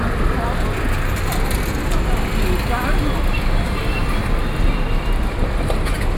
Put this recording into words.
Walking through the old neighborhoods, Market, Fair, The crowd gathered on the street, Voice chat, Traffic Sound, Binaural recording, Zoom H6+ Soundman OKM II